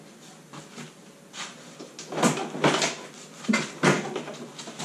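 Plastic front-end body panel of a Renault Captur clunking and knocking as it is pulled and worked loose, about five sharp knocks at uneven spacing from about one and a half seconds in. It stays put because a fixing is still holding it.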